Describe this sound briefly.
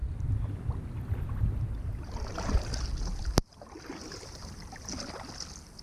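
Kayak paddle dipping and splashing in shallow water.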